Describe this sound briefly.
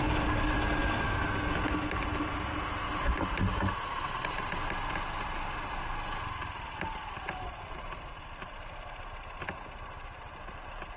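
Motorcycle engine idling.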